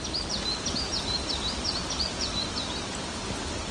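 A songbird singing a fast run of short, high, repeated notes, about four a second, that stops about three seconds in, over faint low background noise.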